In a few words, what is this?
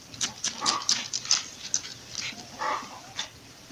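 spray bottle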